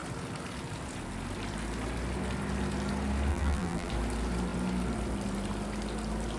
00061 - BONREPOS, 31500 Toulouse, France - boat lock
water, boat lock, road traffic, person speaking
pedestrian crossing, skateborder
Capatation ZOOMh4n
1 April 2022, 09:12